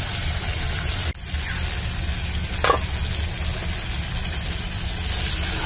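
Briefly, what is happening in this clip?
Snake gourd and potato pieces frying in spiced oil in a karahi, a steady sizzle. A metal spatula stirs them and clicks against the pan now and then.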